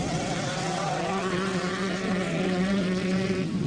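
Motocross dirt bike engines revving up and down as the bikes ride a dirt corner, more than one engine at once. The engine sound changes abruptly near the end.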